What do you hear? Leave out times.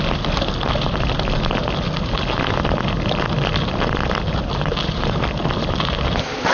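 Gravel bike riding, heard from a handlebar-mounted camera: a low rumble of tyres and wind on paved road.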